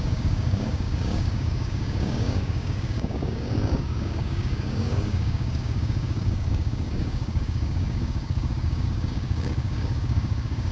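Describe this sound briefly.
ATV engine running steadily as the quad is ridden, a loud continuous low drone.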